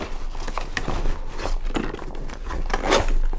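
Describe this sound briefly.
Rustling and small clicks of hands handling a Daiichiseiko nylon fishing bag and its zippered Sub Pocket pouch.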